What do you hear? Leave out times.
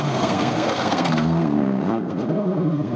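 Rally car engines revving hard at speed, the pitch climbing and dropping repeatedly as the drivers change gear and lift for corners.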